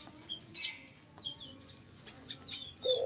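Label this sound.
dove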